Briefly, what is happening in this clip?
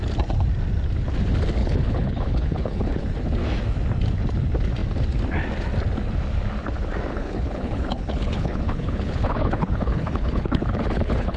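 Mountain bike riding down a rough trail: wind rumble on the microphone, with tyre noise and many short knocks and rattles of the bike over the ground.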